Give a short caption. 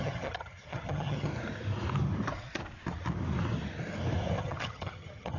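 Skateboard wheels rolling over rough concrete, a steady low rumble broken by about five sharp clacks of the board hitting the ground.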